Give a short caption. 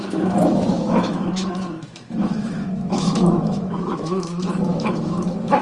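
Dogs, a golden retriever and a small terrier, growling in play while tugging on a toy.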